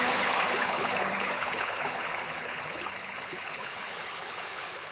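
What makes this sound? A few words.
sea waves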